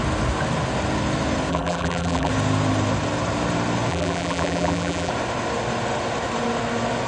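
Deutz-Fahr Topliner combine harvester working close by as it cuts wheat: a steady engine note under the dense noise of the header and threshing machinery.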